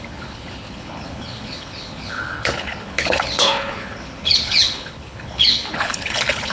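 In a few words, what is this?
pouring water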